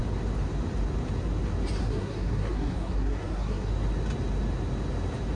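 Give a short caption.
Steady in-cabin noise of an Airbus A321 in descent, heard from a window seat over the wing: engines and airflow running as a loud, even rumble with a faint steady whine.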